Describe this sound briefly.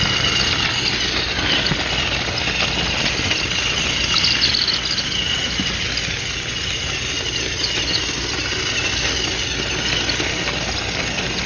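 Motorized Thomas & Friends toy train running round a plastic track loop.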